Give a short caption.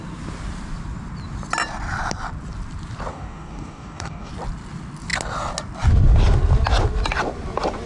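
Small camp wood stove and enamel pot being worked: scattered clicks and scrapes of a spoon stirring thick porridge and of sticks being fed to the stove.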